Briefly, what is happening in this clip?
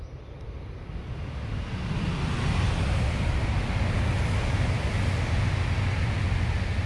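Shinkansen bullet train passing at speed close by.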